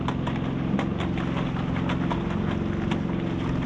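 A small engine running steadily, with scattered clinks and knocks of buckets and tools on wet concrete.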